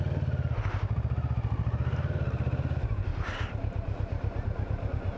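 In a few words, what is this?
motorcycle engine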